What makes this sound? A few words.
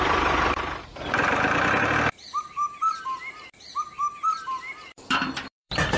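tractor engine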